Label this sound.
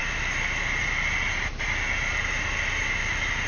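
spray paint can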